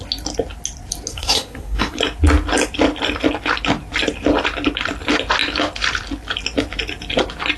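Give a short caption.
Close-miked wet chewing and lip smacking of soft raw seafood: a dense run of quick moist clicks and squishes.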